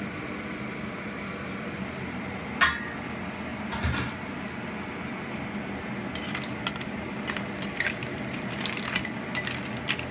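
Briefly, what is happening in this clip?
A steady hiss from the covered wok of mussels.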